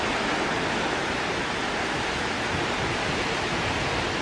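Storm waves breaking over a harbour breakwater and washing across the quay: a steady rush of surf and spray.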